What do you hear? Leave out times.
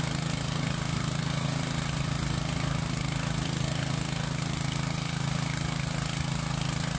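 Doosan crawler excavator's diesel engine running steadily, a low even drone that does not rev up or down.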